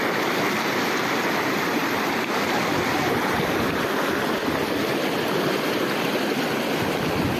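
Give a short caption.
A swollen, muddy river in flood, rushing steadily and loudly.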